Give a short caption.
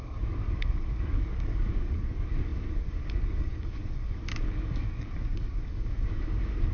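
Wind rushing over the microphone of a camera on a loaded touring bicycle coasting fast downhill, a steady low rumble mixed with tyre noise on the asphalt.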